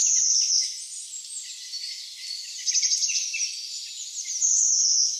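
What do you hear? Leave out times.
Birds chirping.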